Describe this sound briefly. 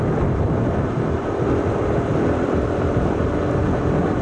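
Motorcycle ride with wind rushing over the microphone and the engine running.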